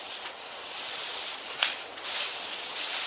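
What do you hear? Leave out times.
Rustling and rubbing in straw bedding as a Clydesdale foal and a person shuffle and jostle against each other.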